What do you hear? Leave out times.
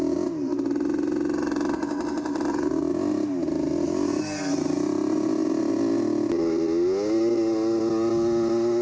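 ATV engine running at riding speed.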